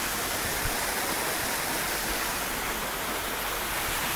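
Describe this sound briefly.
Steady, even background hiss with no speech or other distinct sound.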